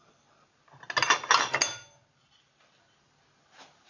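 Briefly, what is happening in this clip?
Dishes and cutlery clinking against a stainless-steel wire dish rack as washed items are set into it: two busy runs of clinks.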